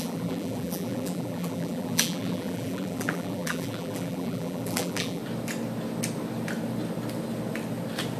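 A fork clicking and scraping against a plastic container as salad is picked up: irregular sharp clicks, a dozen or so, with a steady low hum under them.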